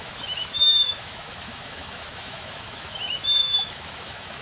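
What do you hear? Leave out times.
Slaty-backed nightingale-thrush singing.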